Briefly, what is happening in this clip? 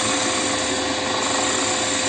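Wood lathe running with a steady motor hum as a wooden bowl is turned.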